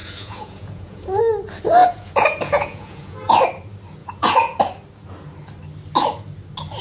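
A baby gives a short cooing call that rises and falls in pitch. Then comes a string of about six short, sharp coughs spread over the next few seconds.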